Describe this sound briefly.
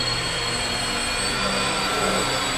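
Several small indoor radio-controlled model airplanes flying at once: their electric motors and propellers whine at high, wavering pitches.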